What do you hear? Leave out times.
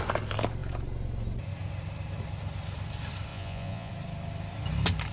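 Car tyre rolling over a row of bell peppers, some wrapped in cling film.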